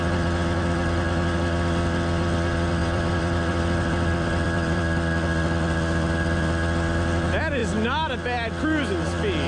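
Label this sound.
motorized bicycle engine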